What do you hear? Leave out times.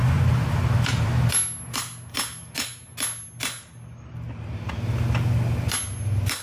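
Hammer blows on a handled hot-cut chisel set on a glowing steel bar over the anvil.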